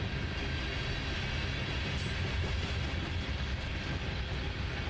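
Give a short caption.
A freight train of covered hopper cars rolling past at speed, a loud steady rumble with wheel clatter on the rails.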